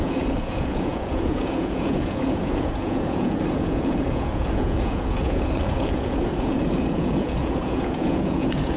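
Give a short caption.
Wind rushing and buffeting over the camera microphone of a mountain bike riding along a tarmac road, with gusty low rumbling.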